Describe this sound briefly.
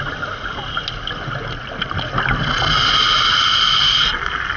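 Scuba diver breathing through a regulator underwater.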